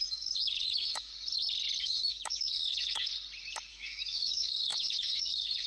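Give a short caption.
Many small birds chirping continuously and high-pitched in the background.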